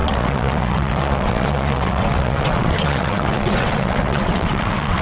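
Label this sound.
wind and water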